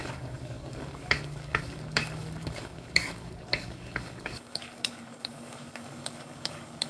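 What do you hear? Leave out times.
Wooden spatula stirring eggplant and scallops in a metal wok, its strokes clicking and scraping against the pan over the sizzle of the simmering sauce.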